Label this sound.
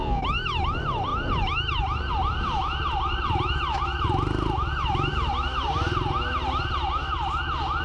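police siren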